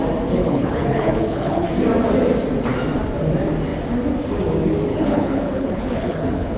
Westminster Abbey Cloisters - 2017-06-22 Westminster Abbey Cloisters 2
This was recorded in the corridor leading to The College Garden. A liitle more noise due to it being an enclosed stone corridor. Zoom H2n.